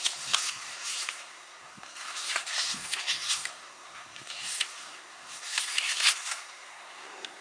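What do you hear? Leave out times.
Thin paper pages of a printed timetable booklet being turned by hand one after another.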